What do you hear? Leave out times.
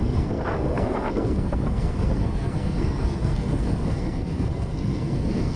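Wind buffeting the microphone of a moving scooter, over steady engine and road noise.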